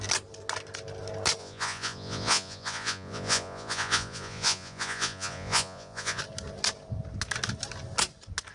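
Daisy 880 multi-pump air rifle being pumped up, its pump lever giving a sharp clack about once a second on each stroke, counting up to ten pumps.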